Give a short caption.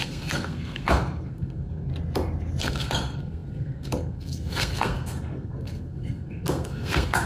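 Pen scribbling on loose sheets of paper on a hard stone countertop, worked hard by a monkey's hand: irregular quick scratching strokes and sharp taps, in clusters with short pauses between.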